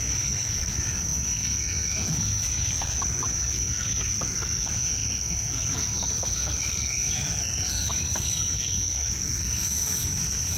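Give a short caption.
Insects droning in a steady high tone, with chickens clucking softly and short scattered calls.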